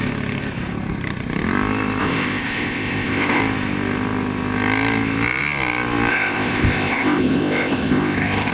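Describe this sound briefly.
Motorcycle engines running at highway speed, with steady wind noise on a helmet-mounted camera.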